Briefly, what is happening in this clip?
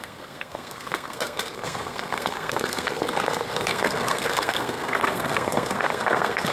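Mountain bikes riding past on a dirt and gravel trail: tyres crunching over stones with rattling and clicking from the bikes.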